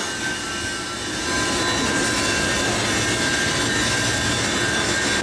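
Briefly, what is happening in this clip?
Hammer blows on the steel shaft and casing of a twin-lobe Roots compressor being dismantled. Several runs of rapid blows come first.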